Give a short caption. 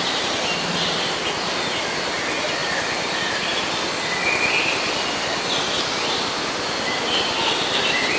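Woodland ambience.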